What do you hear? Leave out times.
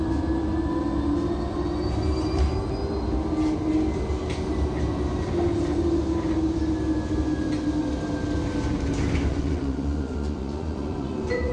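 Electric traction drive of a KAMAZ-6282 electric bus whining over a steady rumble of tyres and road, heard inside the cabin.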